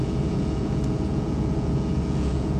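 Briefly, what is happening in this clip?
Steady low drone of a moving vehicle heard from inside, with a few faint clicks and rattles.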